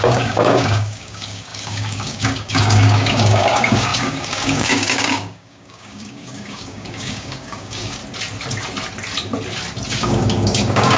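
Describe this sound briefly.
Kitchen tap running into a sink during dish washing, with clinks of dishes and utensils.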